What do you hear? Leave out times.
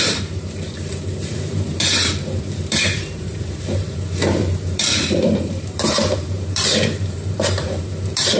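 A metal spatula scrapes and clanks against a large metal wok as fried rice is stir-fried, mixing in sambal paste.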